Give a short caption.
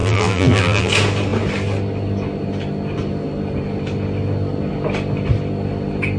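Scuffling with clinks and knocks at a table.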